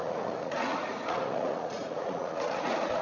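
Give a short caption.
Skateboard wheels rolling and carving around a concrete pool bowl, a loud continuous rumble broken by sharp knocks and thuds of the board. The rolling noise stops abruptly and starts again several times.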